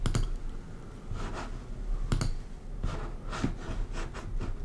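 Several faint, sharp clicks at irregular intervals over quiet room tone.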